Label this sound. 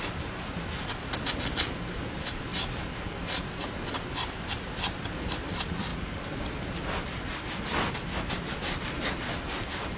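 chalk drawing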